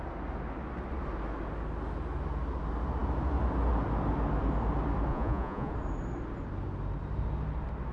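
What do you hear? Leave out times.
Audi S3 sedan's turbocharged four-cylinder driving at speed over steady tyre and wind noise.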